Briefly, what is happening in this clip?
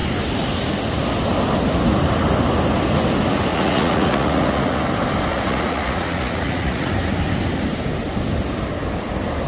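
Ocean surf breaking and washing up a sandy beach.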